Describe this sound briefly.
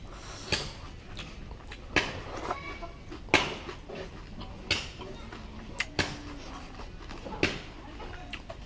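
Close-up eating sounds of a man chewing rice and curry.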